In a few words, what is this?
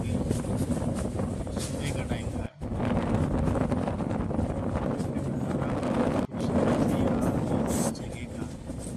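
vehicle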